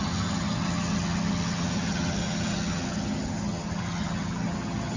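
Engine-driven trailer-mounted water pump running steadily, a constant low drone that holds the same pitch throughout, pumping floodwater out through a large hose.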